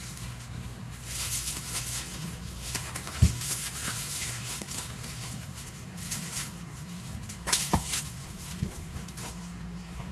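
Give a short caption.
A cat rolling and scrabbling in an empty bathtub: fur and claws rubbing and scratching on the tub's surface in irregular bursts, with a few sharp clicks. A steady low hum runs underneath.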